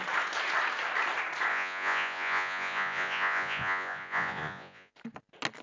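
Audience applauding, holding steady for about five seconds and then dying away.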